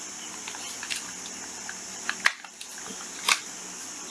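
A few sharp plastic clicks and knocks from handling a Panasonic EZ7880 cordless hammer drill and its 28.8 V battery pack, the loudest two near the middle and near the end, over a low steady hum.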